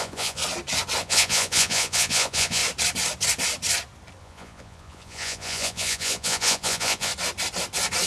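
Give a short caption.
Hand sanding of a car's painted front fender: sandpaper on a hand-held pad rubbed in quick back-and-forth strokes over the panel, in four bouts with short pauses between.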